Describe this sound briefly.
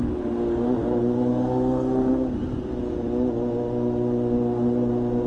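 Kawasaki superbike's inline-four engine pulling through traffic, the revs climbing and falling again and again as the rider works through the gears.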